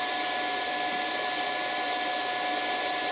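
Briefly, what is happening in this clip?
Power inverter under a load of about 260 watts, its cooling fan running steadily with a whine held at a constant pitch.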